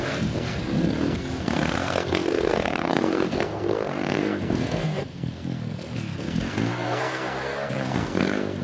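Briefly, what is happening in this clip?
Dirt bike engines revving as the bikes ride a rough track, the pitch rising and falling over and over with the throttle.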